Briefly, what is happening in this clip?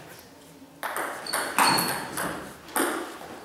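A table tennis ball clicking sharply off the paddles and table during play.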